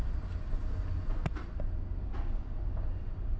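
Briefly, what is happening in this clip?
Steady low rumble of a tanker's engine and machinery heard on its bridge while the ship is under way.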